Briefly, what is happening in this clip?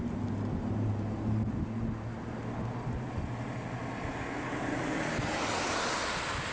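A car passing close by: engine hum.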